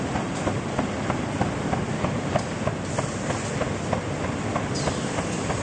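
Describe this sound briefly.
Automatic folder-gluer-stitcher for corrugated cartons running: a steady mechanical din with quick, regular clicking as the machine feeds and delivers the boxes.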